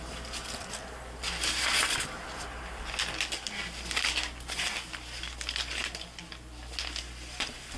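Tissue paper rustling and crinkling as it is handled and folded, in uneven bursts, with a few sharp clicks in between.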